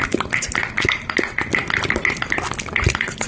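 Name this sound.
clicking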